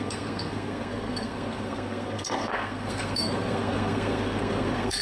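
Ground beef, onion and tomato sauce sizzling and bubbling in a stainless steel frying pan, with a few sharp knocks of a wooden spatula against the pan.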